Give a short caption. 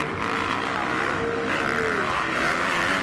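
Several motocross bikes' engines revving hard and overlapping, their pitch rising and falling as the riders open and shut the throttle over the jumps.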